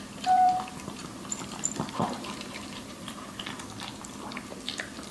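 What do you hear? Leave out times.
Maltese dogs eating dry kibble from clear bowls in a raised feeder: scattered crunching and small clinks of kibble and muzzles against the bowls.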